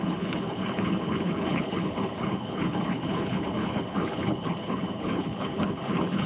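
Stovetop percolator coffee pot perking on the burner, a steady run of quick bubbling and gurgling as the boiling water is pushed up through the pot: the coffee is brewing.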